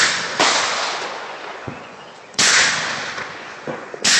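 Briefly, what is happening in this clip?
Fireworks going off: several sharp bangs of shells bursting, each with a fading crackle.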